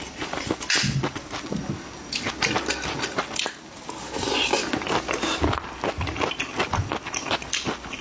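Close-miked wet biting and chewing of raw shrimp coated in chili-oil sauce, full of sharp, irregular crunchy clicks and mouth smacks.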